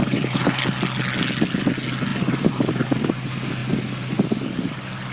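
Curtiss P-40 Warhawk's liquid-cooled inline V-12 engine at takeoff power: a dense propeller-engine rumble with crackling exhaust that eases a little near the end as the fighter climbs away.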